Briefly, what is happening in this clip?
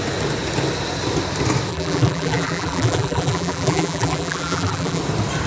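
Live steam model locomotive running on its track, giving off a steady hiss of steam.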